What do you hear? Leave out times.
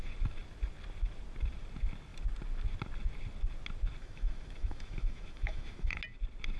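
Mountain bike riding down rocky dirt singletrack: a steady low rumble with frequent sharp clacks and rattles as the bike hits rocks and roots.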